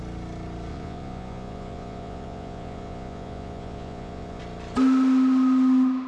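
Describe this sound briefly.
An air compressor runs with a steady hum, charging a restored factory whistle from the Charles City tractor plant.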